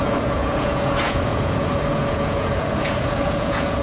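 A steady mechanical hum over a low rumble, with three short hisses.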